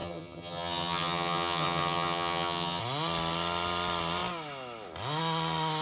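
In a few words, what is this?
chainsaw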